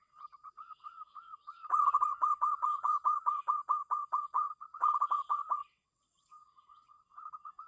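Zebra dove (perkutut) giving its rapid staccato cooing: a run of short arched coos, about four or five a second, soft at first and loudest from about one and a half seconds in, with a quicker burst near the middle-end. After a short pause a few fainter coos follow near the end.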